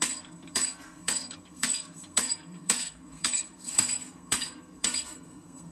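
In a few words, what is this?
hammer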